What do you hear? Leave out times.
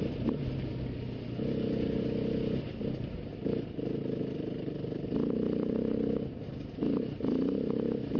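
Trail motorcycle engine pulling along a muddy lane, the throttle opened and backed off over and over so the engine note swells and drops, with a few sharp knocks in between.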